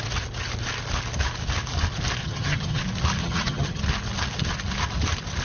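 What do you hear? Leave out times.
A hand in a disposable plastic glove tossing cut cucumber chili peppers with seasoning paste in a bowl.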